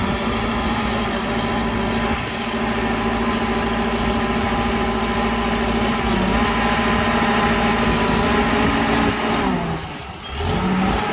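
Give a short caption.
Diesel engine of heavy earthmoving machinery running steadily under load.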